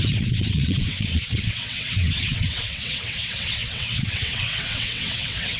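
A flock of mynas chattering together in one dense, continuous chorus, with low rumbling noise on the microphone.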